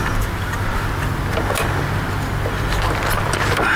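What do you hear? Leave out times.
Light metallic clicks and taps from a stainless motorcycle exhaust being shifted and pushed into place by hand at its joints and hanger.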